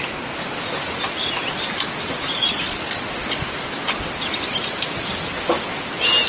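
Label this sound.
ambience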